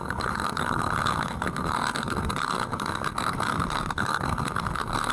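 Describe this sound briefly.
Steady rush of wind on the microphone of a camera mounted on a moving road bike, with the hiss and rumble of tyres on a wet road.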